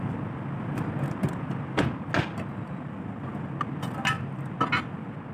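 Metal printing-ink tin being handled and opened: a series of sharp metallic clicks and clinks, the two loudest about one and a half seconds in and a few more around three and a half to four and a half seconds in, some with a short ring, over a steady low hum.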